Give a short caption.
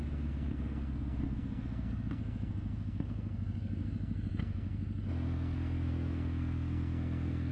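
Kawasaki KZ750 motorcycle engine running under way.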